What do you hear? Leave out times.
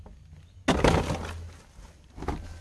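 About five sharp knocks and cracks from ice and fish being handled in a boat's ice-packed fish hold.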